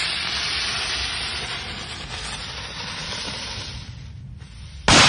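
Rozochka (rose) firecracker hissing as it burns, fading over about four seconds, then a single sharp bang about four and a half seconds in.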